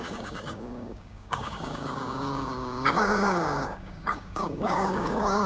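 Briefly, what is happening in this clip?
Chihuahua growling.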